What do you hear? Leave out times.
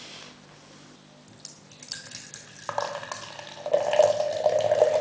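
Running liquid splashing and gurgling, like a tap running, with scattered drips and clicks.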